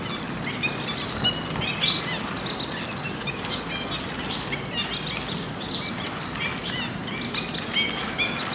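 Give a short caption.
Many birds chirping and calling in a dense, continuous chorus of short high notes, with a low steady hum underneath.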